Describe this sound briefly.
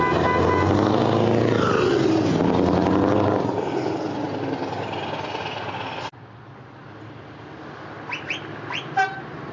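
Scania trucks' diesel engines running loud through open exhaust pipes as they pull past one after another, the engine note rising and falling.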